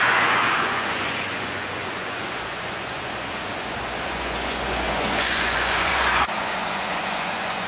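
Rain-swollen waterfall rushing: a steady spray of falling water, swelling near the start and again for about a second around five seconds in, where the rush turns brighter and then cuts off suddenly.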